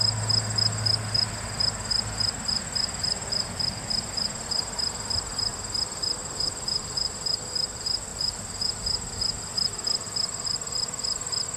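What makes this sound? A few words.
cricket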